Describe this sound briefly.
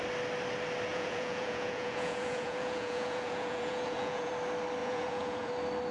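Steady machine hum with a rushing noise and one constant mid-pitched tone, unchanged in level throughout.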